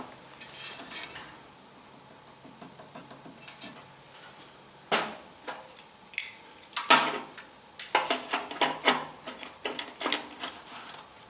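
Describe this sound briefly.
Clicks, taps and light metallic clatter from hands working at a kerosene bullet heater's fuel-line fitting and sheet-metal housing as the trimmed rubber fuel hose is refitted.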